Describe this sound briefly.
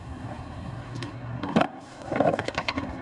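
Skateboard wheels rolling on concrete, broken by about a dozen sharp wooden cracks of the tail popping and the board slapping down as fakie 360 flips are tried.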